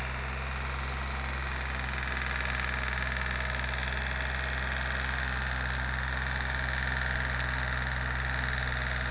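Compact tractor's engine running steadily as it drives a rear-mounted rototiller through garden soil, a low, even drone that does not rise or fall.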